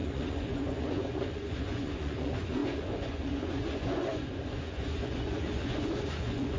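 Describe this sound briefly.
Moving train heard from its rear observation saloon: a loud, steady rumble of wheels on the rails and running gear, with a low drone underneath.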